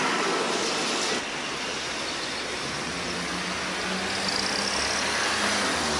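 Wellington Volvo trolleybus passing close by with road noise. After a sudden cut about one and a half seconds in, another trolleybus approaches with a steady hum whose pitch rises and falls gently.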